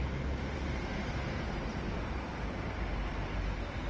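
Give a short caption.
Busy city street traffic: a steady low rumble of buses and cars passing, with no single event standing out.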